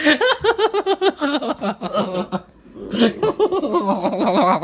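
A person laughing hard in a long run of quick, pitched ha-ha bursts. The laughter breaks off briefly a little past halfway, then starts up again.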